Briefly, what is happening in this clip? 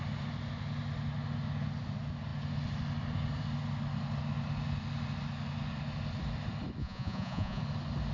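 New Holland CX8040 combine harvester cutting wheat, its engine and threshing machinery running as a loud, steady drone, with a New Holland TM tractor running alongside.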